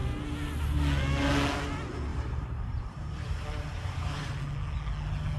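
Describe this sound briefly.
Goosky S2 electric RC helicopter flying on resin 3D-printed main blades. The motor and rotor whine rises and falls in pitch and swells louder several times as it manoeuvres, over a steady low rumble.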